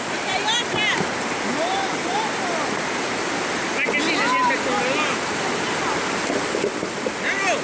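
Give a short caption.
Shallow river water rushing steadily over and between rocks. Voices call out now and then, with a few sharp knocks.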